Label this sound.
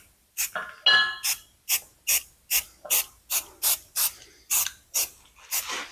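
spray paint can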